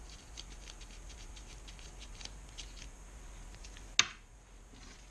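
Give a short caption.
Metal hand tools and small engine parts clinking and scraping on a workbench while the inspection caps on a Kawasaki KLR650 engine's side cover are taken off. Mostly scattered light clicks.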